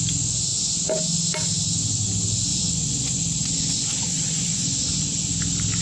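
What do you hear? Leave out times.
Steady high-pitched buzzing of a summer woodland insect chorus, with a faint pulsing.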